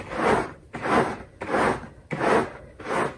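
Rubber dish glove rubbed back and forth over a nubbly fabric mat to gather cat hair: six rubbing strokes, about one and a half a second.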